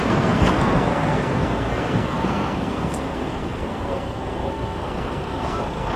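Tatra KT8D5 articulated tram pulling away from a stop and running off along the track, its running noise slowly fading, with a faint steady whine through the middle.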